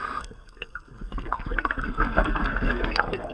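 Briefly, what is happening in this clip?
Scuba regulator exhaust bubbles recorded underwater.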